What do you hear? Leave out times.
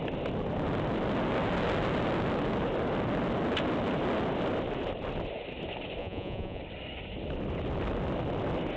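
Loud, continuous rush of wind over the microphone, mixed with snow hissing and scraping under a rider descending through powder among trees.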